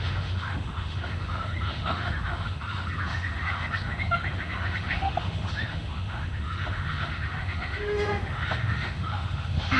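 Domestic ducks calling softly in rapid chattering trills, with a brief louder, sharper sound near the end.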